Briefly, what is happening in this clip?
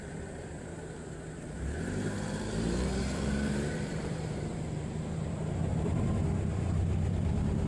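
JR 719 series electric multiple unit running, with a steady motor hum and whine.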